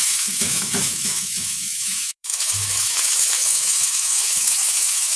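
Ground-beef hamburger patty sizzling steadily as it fries in a nonstick frying pan without oil. The sizzle drops out for an instant about two and a half seconds in, then carries on.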